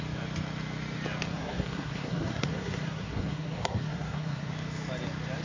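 Footbag being kicked during a footbag net rally: sharp taps about a second apart, over a steady low hum and faint voices.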